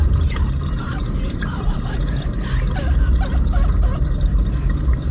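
A dishwasher running with a loud low rumble and water sloshing inside, starting suddenly.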